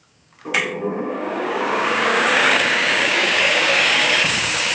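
Elumatec AKS 134 notching saw switching on with a sharp click just under a second in, its large circular blade then spinning up with a rising whine and running on at speed, the sound getting brighter and hissier near the end.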